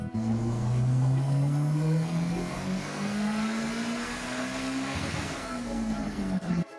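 Toyota Vios's four-cylinder engine revving hard, its pitch climbing steadily for about five seconds up to high rpm, then the revs falling away before the sound cuts off suddenly.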